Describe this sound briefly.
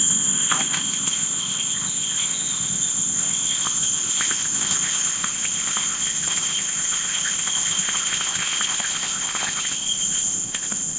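Flood water trickling and pouring steadily through brush and debris at a river's edge, under a constant high-pitched hiss.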